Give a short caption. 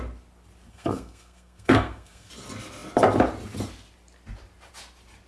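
Pine 2x4 boards knocking against each other and against the wooden workbench as they are lifted and stacked.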